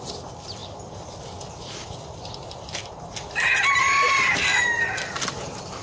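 A rooster crowing once, a single drawn-out call of about a second and a half near the middle.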